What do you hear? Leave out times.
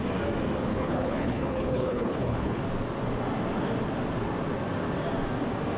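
Steady room noise of a large training hall.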